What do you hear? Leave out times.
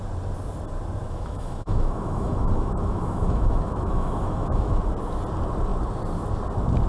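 Car interior noise of engine and tyres on the road, low and steady while the car moves slowly through a turn.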